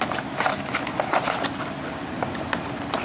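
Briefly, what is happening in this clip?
Plastic packaging tray and cardboard box being handled as a neckband headset and its cable are lifted out.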